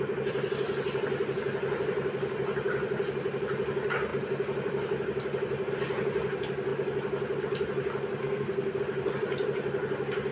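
A steady low mechanical hum runs throughout, with a few faint crackles from dal vadas deep-frying in bubbling oil in an iron kadhai.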